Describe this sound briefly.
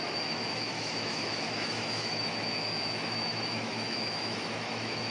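Steady running noise of a waterproof LED strip extrusion line's machinery, with a constant high whine over a low hum.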